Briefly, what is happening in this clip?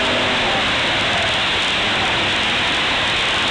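Several demolition derby car engines running and revving hard at once, their pitches rising and falling over one another in a dense, very loud roar that overloads the recording.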